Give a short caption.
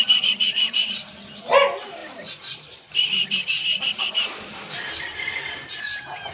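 Parrot chattering.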